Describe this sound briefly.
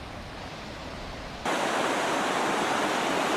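Mountain creek rushing over boulders.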